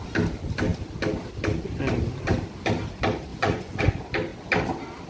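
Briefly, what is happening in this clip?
Goats browsing pagatpat leaves off cut branches.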